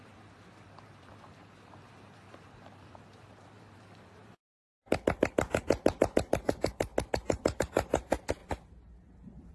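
Steady rain hiss with faint ticks, then, after a short break, a seal giving a loud, rapid series of pulses, about nine a second for nearly four seconds, which stops suddenly.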